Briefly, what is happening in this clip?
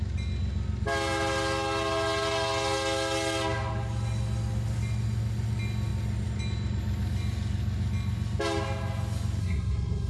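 Union Pacific diesel freight locomotive sounding its multi-chime air horn over the steady rumble of its engine: a long blast, a short one and a long one.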